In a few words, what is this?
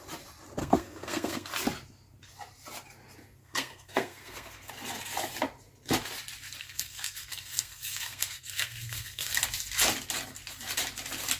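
packing paper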